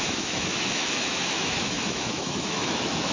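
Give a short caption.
Waterfall's steady rush of falling water, with wind buffeting the microphone.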